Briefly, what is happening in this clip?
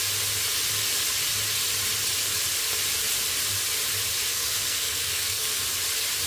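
Oxtails searing in hot olive oil in a pot, a steady sizzle as the meat browns.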